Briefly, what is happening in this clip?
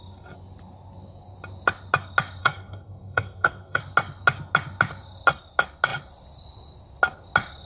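A hatchet chopping into a knotty Osage orange axe-handle blank stood on a stump, roughing out the handle's shape.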